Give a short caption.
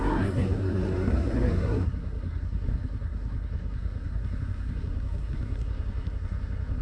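Yamaha Ténéré 700's parallel-twin engine and rushing wind at cruising speed on an open road.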